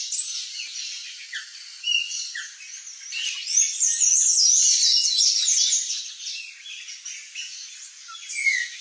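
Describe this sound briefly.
Small birds chirping and singing in high, quick trills and twittering phrases.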